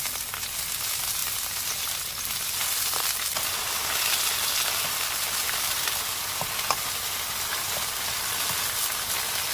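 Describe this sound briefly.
Sliced king oyster mushrooms sizzling in plenty of hot oil in a nonstick frying pan as they brown, a steady hiss. A few light clicks come from the utensils turning the slices.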